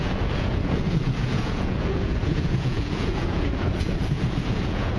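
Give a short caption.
Double-stacked container cars of a long intermodal freight train rolling past close by: a steady rumble of steel wheels on rail with clickety-clack.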